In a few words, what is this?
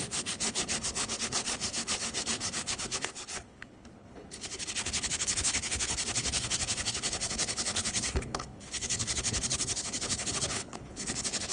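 toothbrush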